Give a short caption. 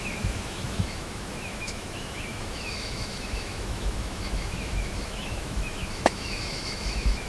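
Small songbirds singing in the woods.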